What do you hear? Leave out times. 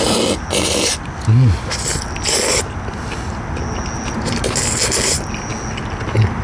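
People slurping spicy cold noodles from chopsticks: about five loud sucking slurps.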